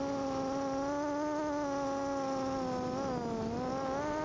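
FPV quadcopter's motors and propellers whining steadily as it flies. The pitch sags about three and a half seconds in as the throttle eases off, then climbs again near the end as power is added.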